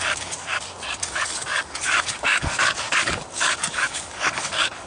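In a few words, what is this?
dog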